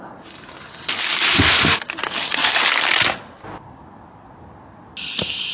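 Plastic instant-noodle packets crinkling loudly as they are handled, for about two seconds. Then a canister gas stove is turned on with a steady hiss of gas, and two sharp clicks of its igniter follow about half a second apart.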